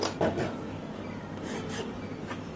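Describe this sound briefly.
Handling of a CRT TV's main circuit board and its metal shield: a scatter of light metallic clinks and knocks.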